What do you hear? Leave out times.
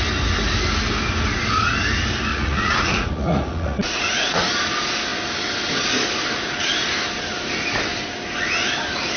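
Small electric motors of Mini-Z-class RC cars whining in repeated rising and falling sweeps as the throttle is worked.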